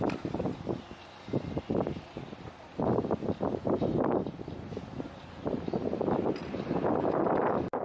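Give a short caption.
Wind buffeting the microphone in irregular gusts, rising and falling throughout.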